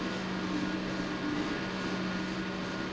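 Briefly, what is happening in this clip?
Hoffmann dynamic balancing machine spinning a tail-rotor drive shaft element: a steady machine hum holding one constant low tone.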